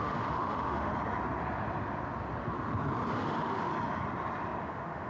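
Road traffic passing: a steady hum of tyres and engines that swells about half a second in and again around three and a half seconds in.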